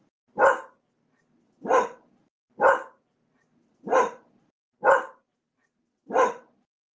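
A dog barking, six single barks spaced about a second or so apart with silence between them.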